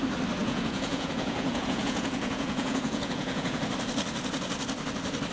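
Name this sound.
steam train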